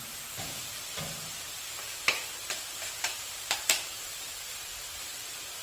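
Chicken strips, bell peppers and onions sizzling steadily on a hot Pit Boss flat-top griddle. Between about two and three and a half seconds in, spatulas clack sharply on the steel plate, five or six times.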